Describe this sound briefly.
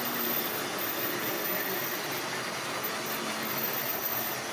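Tri-ang OO-gauge model train running on sectional track: a steady running clatter of the small wheels on the rails, with a hum that wanders up and down in pitch.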